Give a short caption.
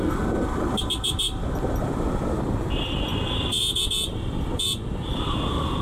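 Street traffic heard from a moving motorcycle.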